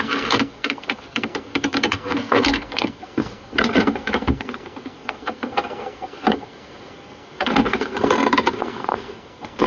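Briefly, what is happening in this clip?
Plastic centre console lids and the armrest storage compartment of a Volvo S80 being opened and handled.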